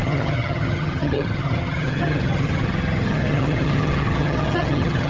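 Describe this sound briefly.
Motorcycle engine running steadily while the bike rides over a rough stony dirt track.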